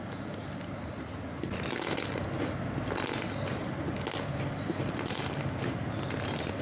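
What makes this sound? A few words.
slime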